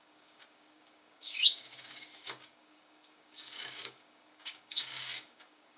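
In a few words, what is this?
craft knife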